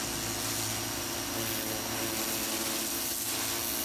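AR Blue Clean AR383 electric pressure washer running: a steady hiss of the water jet spraying the underside of a roof eave, over the low, even hum of the washer's motor and pump.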